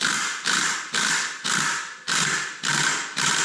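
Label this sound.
impact wrench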